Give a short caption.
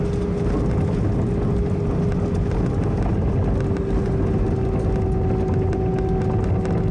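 Airbus A320 taxiing, heard inside the cabin.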